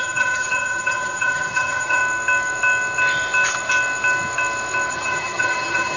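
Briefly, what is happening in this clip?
Railroad grade-crossing warning bells ringing with quick, evenly repeated dings while the gate arms lower.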